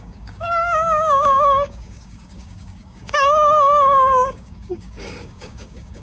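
Domestic cat meowing twice as its head is rubbed: two drawn-out meows, each a little over a second long, with a wavering, slightly falling pitch.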